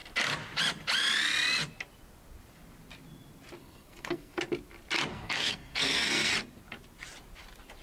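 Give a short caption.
Cordless drill/driver working screws in a plywood board. It gives a few short trigger blips.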